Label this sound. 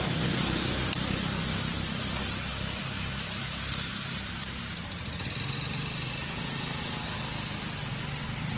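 motor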